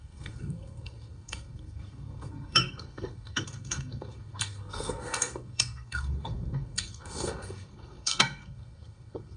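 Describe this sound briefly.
Metal spoon clinking and scraping against a porcelain bowl, many short clinks scattered through, with chewing between them.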